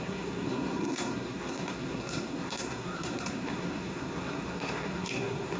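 Boiled snow crab shells being cracked and picked apart by hand: a scattering of faint, sharp clicks and snaps, about half a dozen, the clearest a little after four and a half seconds in.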